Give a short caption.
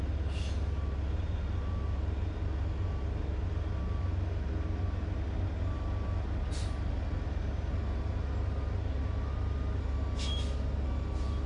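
Heavy diesel paving equipment (dump truck, asphalt paver and rubber-tyred roller) running steadily.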